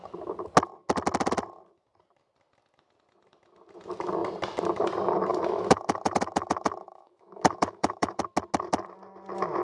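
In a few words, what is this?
paintball gun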